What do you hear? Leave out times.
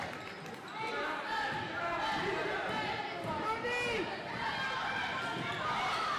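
Crowd noise and shouting in a school gym during live basketball play, with the ball bouncing on the hardwood court.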